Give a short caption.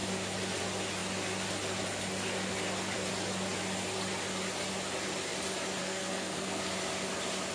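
Aeration air pump humming steadily, with a constant hiss of air bubbling up from air stones in tubs of water.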